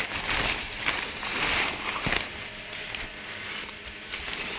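Cardboard box and plastic wrapping rustling and scraping as a hand rummages inside to lift out a packed mirror ball. There is a sharp knock about two seconds in, and the handling grows quieter after it.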